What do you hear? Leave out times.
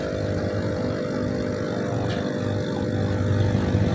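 Aquarium air pump humming steadily while its air stone sends a stream of bubbles up through the water.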